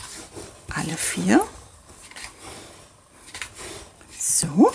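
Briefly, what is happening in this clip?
Green cardstock being folded along its scored lines, with the creases rubbed down by a bone folder: irregular paper rustles, short scraping strokes and light taps on the table.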